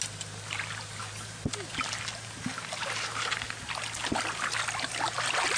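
A toddler splashing in shallow creek water, the splashing strongest near the end. Two sharp knocks, one about one and a half seconds in and one past the middle, over a steady low hum.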